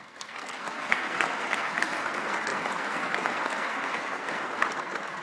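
Cinema audience applauding, swelling up during the first second and dying away near the end.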